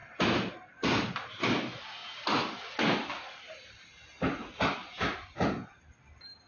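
A series of about ten loud, sharp bangs, each fading quickly: six come roughly half a second apart, then after a short pause four more follow in quicker succession.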